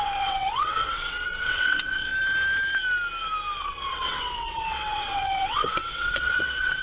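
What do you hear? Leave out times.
Police car siren on a slow wail, its pitch jumping up, climbing a little.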